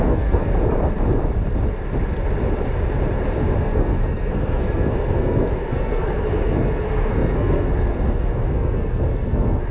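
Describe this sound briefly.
Wind buffeting the microphone of a bike-mounted action camera while cycling, a loud steady rush with heavy low rumble.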